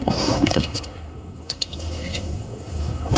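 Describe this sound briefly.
Hood of a Datsun 620 pickup being unlatched and raised: a few light clicks.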